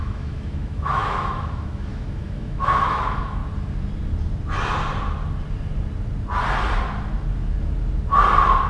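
A man breathing hard during knuckle press-ups, pushing out a strong breath about every two seconds, six times in all.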